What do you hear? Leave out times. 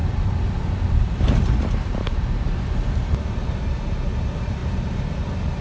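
Steady low rumble of engine and road noise heard inside a moving vehicle's cabin.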